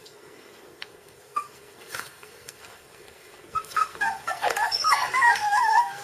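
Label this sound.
puppy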